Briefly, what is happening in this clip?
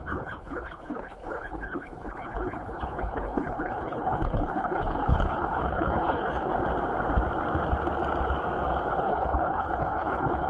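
HO-scale model train running along the track, heard from a small camera riding on it: a steady whirring rattle of motor and wheels on rail.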